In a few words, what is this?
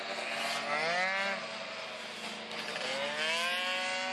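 scooter engine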